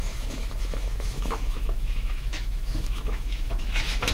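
Paper pages of a picture book rustling and ticking faintly as they are handled and a fold-out page is opened, with a short cluster of crisper paper sounds about four seconds in.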